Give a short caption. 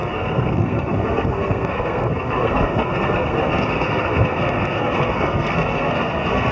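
Strong, steady wind blowing over the microphone, with choppy lake water washing in.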